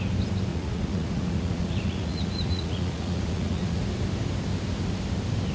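Outdoor natural ambience: a steady hiss of background noise with a faint low hum, and a few faint high bird chirps about two seconds in and a short chirping trill near the end.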